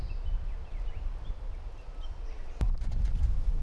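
Outdoor ambience: a loud low rumble of wind buffeting the microphone, with faint bird chirps and one sharp click near the end.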